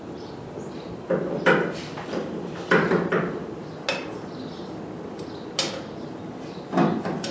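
Metal clinks and clunks as a sealed-beam headlamp is handled and seated in a Willys MB jeep's steel headlight housing. There are about five short bursts of clatter, the loudest about one and a half seconds in and about two and a half seconds in.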